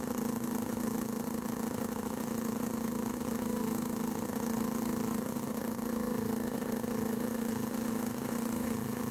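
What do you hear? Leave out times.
Cison L4-175 inline four-cylinder four-stroke model engine, converted to run on nitro glow fuel through a Traxxas 4033 carburetor, running steadily at one constant speed.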